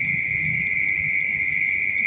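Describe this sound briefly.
Night insect chorus, likely crickets: a steady high trill with no breaks, and fainter pulsing chirps higher up, over faint low rustling.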